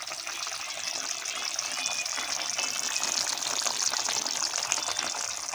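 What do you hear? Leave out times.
Buffalo curry simmering in a karahi.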